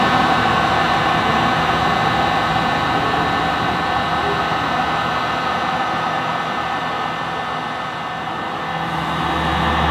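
Electric heat gun blowing steadily while it shrinks a heat-shrink end cap onto a fuel line's heat shield sleeve. The sound dips a little about seven seconds in and swells back near the end.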